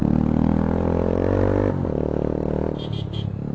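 Bajaj Pulsar 220's single-cylinder engine breathing through an aftermarket Akrapovic exhaust, the revs climbing under throttle. About two seconds in they drop sharply, then climb again near the end. Three short high beeps sound about three seconds in.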